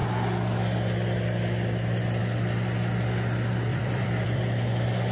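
Tractor-driven peanut thresher running steadily, its engine and threshing drum making a constant, even machine hum.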